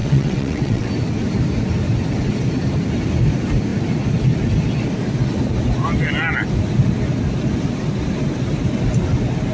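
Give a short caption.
Steady low rumble of a car driving at highway speed, heard from inside the cabin: engine and tyre noise on the road.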